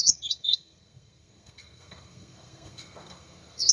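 Cinereous tit (gelatik wingko) singing: a quick run of about five sharp, high, upward-sweeping whistled notes at the start, then a second run near the end.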